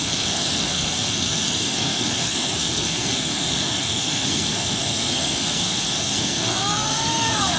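Steady roar of water pouring over the rim and down a bell-mouth (morning glory) spillway shaft. A brief tone that rises and falls sounds near the end.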